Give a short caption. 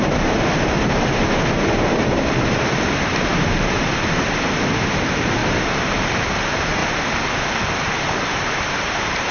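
Thunder rolling over steady rain.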